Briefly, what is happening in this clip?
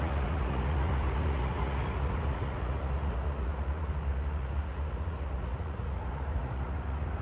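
Road traffic of motorcycles, cars and buses driving over a railway level crossing, engines running steadily.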